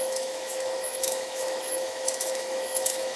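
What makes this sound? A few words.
torque wrench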